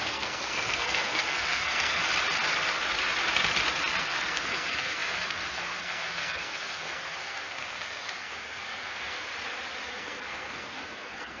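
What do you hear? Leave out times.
Motorized Lego train running on plastic track.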